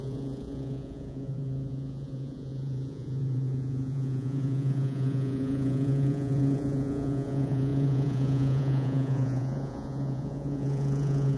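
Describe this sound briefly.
Exmark 30-inch walk-behind lawn mower's engine running steadily while cutting grass.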